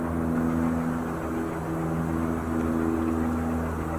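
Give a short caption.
Distant steam locomotive working uphill over a steady low hum.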